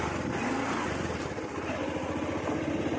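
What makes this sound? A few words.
motorcycle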